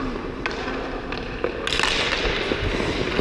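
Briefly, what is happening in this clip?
Ice hockey skate blades scraping and carving on the ice, with sharp clacks of sticks and puck, heard from a helmet-mounted camera. A few light clacks come first.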